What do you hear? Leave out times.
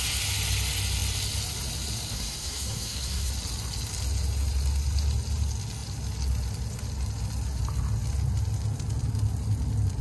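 Batter sizzling in a small frying pan on a portable butane camp stove.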